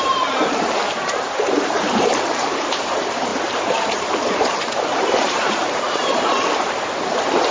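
Stream water flowing with a steady rush, and a short call from a voice at the very start.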